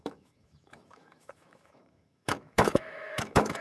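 Several sharp knocks on timber, loud and close together in the last second and a half, with a steady mechanical hum starting alongside them.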